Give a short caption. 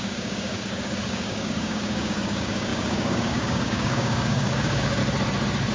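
Steady rush of water pouring through a sluice gate.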